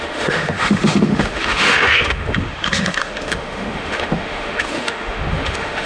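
Water splashing and lapping around a plastic kayak as it is paddled on a river, with scattered small splashes and knocks and a louder splash about one and a half seconds in.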